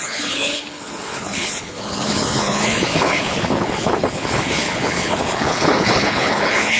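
Small two-stroke petrol engines of 1/5-scale RC cars revving up and down over and over, several at once, as the cars are driven around and jumped.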